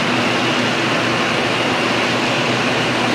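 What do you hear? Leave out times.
HO-scale covered hopper cars rolling past on model track: a steady rolling whir of small metal wheels on rail.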